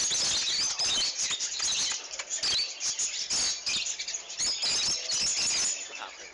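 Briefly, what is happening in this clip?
A large flock of small caged birds, canaries and small parrots, calling together in a dense, shrill chorus of rapid chirps and squawks without pause.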